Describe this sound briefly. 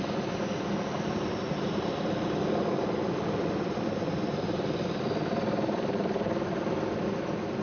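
Vehicle engine idling steadily.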